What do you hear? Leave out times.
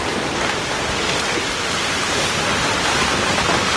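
Landslide rockfall: a continuous rumbling roar of rock and earth sliding down a cut slope, with scattered knocks of falling stones.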